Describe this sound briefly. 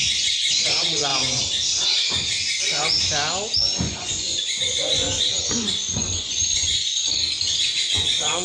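Swiftlet calls played through tweeter speakers mounted on the nesting beams: a dense, continuous high twittering that does not let up.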